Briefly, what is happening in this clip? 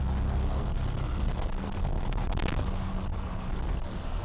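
Non-air-conditioned double-decker bus engine running under way, heard from inside the bus.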